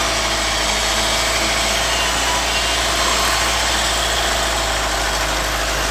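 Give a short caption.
Pickup truck engine running while its front winch reels in the cable, dragging the truck and its off-road caravan forward because the mud-clogged tyres cannot get traction.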